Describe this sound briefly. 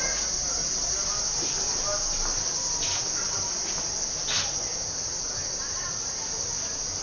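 A steady, high-pitched chorus of insects.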